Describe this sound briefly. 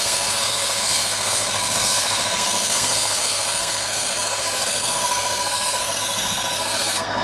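Sandblasting gun hissing steadily as compressed air drives abrasive against masked glass to etch it.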